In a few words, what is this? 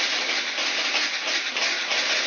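drums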